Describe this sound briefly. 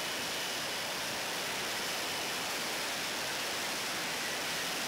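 F-35B's single jet engine and lift fan running loud and steady at high power as the jet hovers for a vertical landing.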